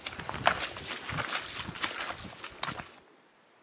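Boots walking through wet, grassy bog: a run of irregular steps rustling through dry grass. They stop abruptly about three seconds in, leaving only faint background noise.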